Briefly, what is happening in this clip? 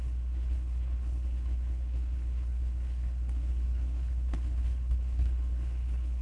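A steady low hum, loud and unchanging.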